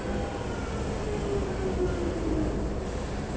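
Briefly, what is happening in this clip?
JR Central 383-series electric limited express pulling into the station and slowing. A steady rumble of wheels on rail sits under a motor whine that falls slowly in pitch as the train brakes.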